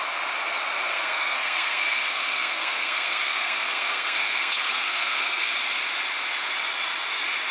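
CAT Urbos 3 tram passing, a steady hiss of wheels rolling on rail that swells slightly in the middle, with one sharp click about five seconds in.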